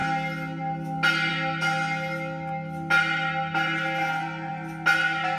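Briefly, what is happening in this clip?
Church bells ringing a fast peal.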